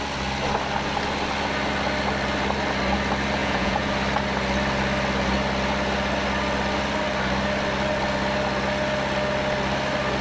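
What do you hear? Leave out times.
Diesel engine of heavy earthmoving machinery running steadily.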